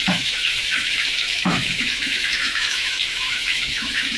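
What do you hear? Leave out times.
Breaded chicken bites frying in hot oil in a pan: a steady sizzling hiss with scattered crackles.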